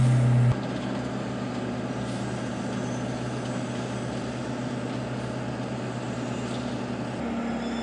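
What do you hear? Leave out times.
Engines of concrete slipform curb and paving machines running steadily under load.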